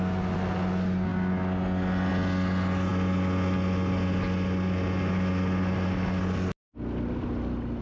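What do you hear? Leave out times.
Small boat's outboard motor running underway, with wind and water noise.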